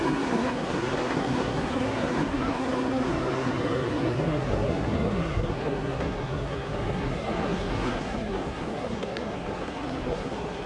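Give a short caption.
Waves breaking and surf rushing in rough water.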